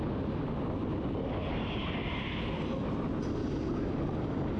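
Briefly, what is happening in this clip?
Darkoaster roller coaster train running along its track, a loud, steady rumble heard from the front row.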